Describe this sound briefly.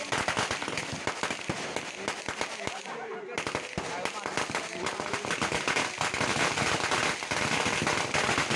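Firecrackers and fireworks going off in a dense, continuous run of rapid crackling bangs.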